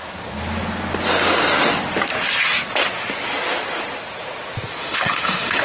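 Breathing through a respirator: a long hissing breath, then a shorter one, with sharp clicks and knocks, one about halfway through and a quick cluster near the end.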